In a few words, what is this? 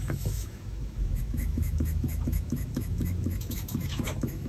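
pencil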